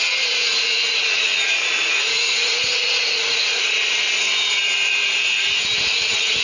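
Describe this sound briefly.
A 4-inch angle grinder cutting through steel pipe.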